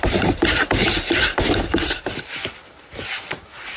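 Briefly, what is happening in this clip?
Long thin wooden rolling pin working dough on a wooden board: a few separate knocks.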